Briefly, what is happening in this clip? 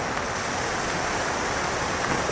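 Steady, even hiss of water.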